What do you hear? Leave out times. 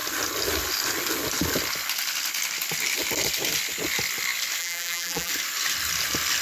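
Battery-powered Thomas & Friends toy engine running along plastic track, its small motor whirring and its wheels rattling and clicking.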